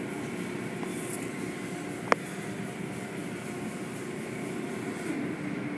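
Automatic tunnel car wash heard from inside the car: a steady rush of water spray and machinery as hanging soft-cloth curtain strips sweep across the hood. One sharp click about two seconds in.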